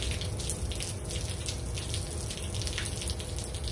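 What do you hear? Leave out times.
Steady rainfall with many close drops tapping and dripping, and a faint steady hum underneath.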